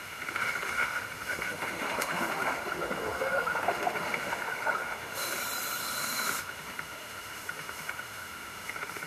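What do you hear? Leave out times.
Scuba diver breathing through a regulator underwater.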